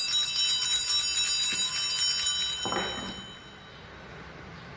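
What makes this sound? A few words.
altar bell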